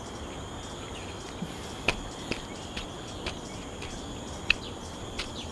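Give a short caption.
Insects chirring steadily in a high-pitched chorus.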